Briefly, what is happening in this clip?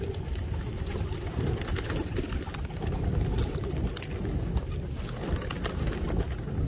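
A dense flock of feral pigeons feeding on scattered grain: wings flapping, with many small clicks and rustles from pecking and jostling, and pigeons cooing, over a steady low rumble.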